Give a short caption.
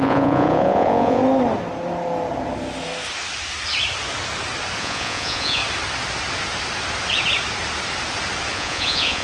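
A car engine accelerating.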